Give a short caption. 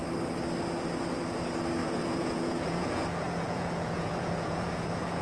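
Bus engine and road noise heard inside the cabin.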